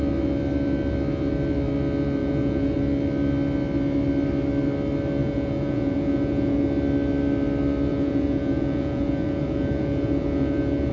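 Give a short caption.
Boeing 757-300 cabin noise during the climb after takeoff, heard from a window seat over the wing: the jet engines' steady drone with a constant hum.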